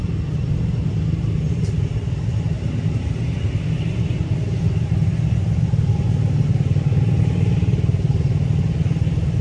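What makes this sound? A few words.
rumble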